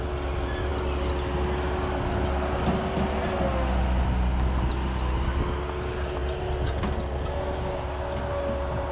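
Engine of an earthmoving machine running steadily under work, with a low rumble, a steady whine and a high squeal that comes and goes.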